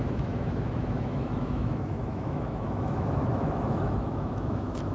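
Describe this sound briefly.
Steady drone of a semi truck's diesel engine and road noise heard inside the cab at highway speed.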